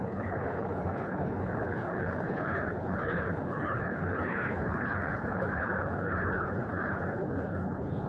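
A run of harsh animal calls, repeated about twice a second, over a steady background hiss.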